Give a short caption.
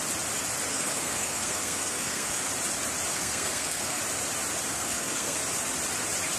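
Heavy rain falling, a steady loud hiss.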